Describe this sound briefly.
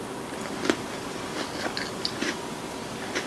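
Close-up chewing of a spoonful of ice cream with crunchy cookie and brownie-crisp toppings.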